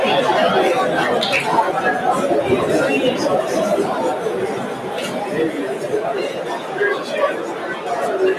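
Audience chatter: many overlapping voices talking at once with no single voice standing out, easing off a little in the second half.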